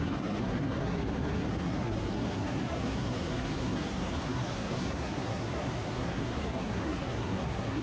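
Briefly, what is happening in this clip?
River water rushing over rocks and boulders in small cascades, a loud, steady rush.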